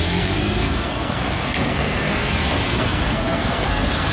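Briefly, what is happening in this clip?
Cars driving over a level crossing one after another, engines running at low speed and tyres on the road.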